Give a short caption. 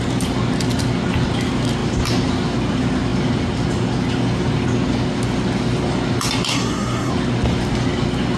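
Light clicks and ticks of thin 20-gauge craft wire stems and wire cutters being handled.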